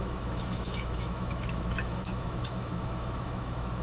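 Isopropyl alcohol being poured from a plastic bottle into a tall hydrometer test cylinder: faint, scattered drips and splashes of liquid, thinning out about three seconds in.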